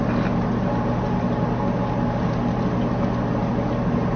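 Steady low mechanical hum that holds an even pitch and level throughout.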